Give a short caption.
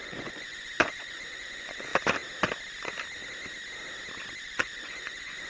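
Ice axes and crampons biting into snow and ice on a climb.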